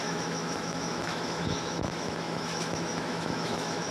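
Outdoor ambience of insects, a steady high-pitched buzzing or chirring, over a low steady hum. A few light knocks stand out, the loudest about halfway through and another a second later.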